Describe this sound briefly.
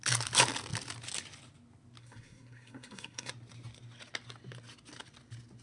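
A foil trading-card pack wrapper is torn open and crinkled by hand.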